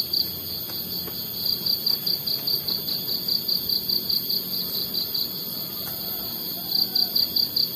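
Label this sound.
insect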